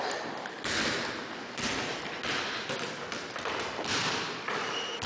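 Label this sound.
basketball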